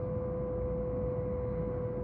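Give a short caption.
Taiwan High Speed Rail 700T train running at speed, heard inside the passenger car.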